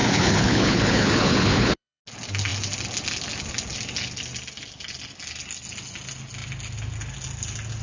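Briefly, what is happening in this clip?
Water rushing over a reservoir's concrete spillway across its whole width, a loud steady rush: the reservoir is full and overflowing.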